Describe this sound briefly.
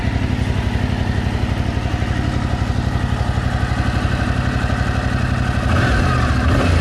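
Yamaha Tracer 700's 689 cc parallel-twin engine idling steadily in neutral.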